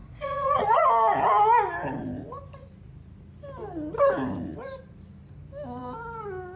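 Dog howling and whining in three drawn-out, wavering cries, the first the loudest and the last a steadier, softer moan.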